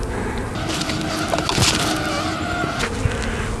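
Honey bees buzzing at an opened hive, a faint steady hum. A single sharp click sounds a little under halfway through.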